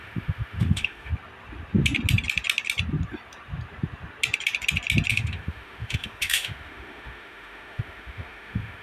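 Beyblade parts being handled and taken apart: two quick runs of small sharp plastic-and-metal clicks, and a single scrape-like click near the end, over dull handling bumps.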